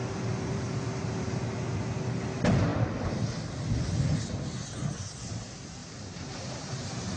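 A burning vehicle explodes: one sharp, loud blast about two seconds in, followed by a low rumble for a second or two as the fireball rises.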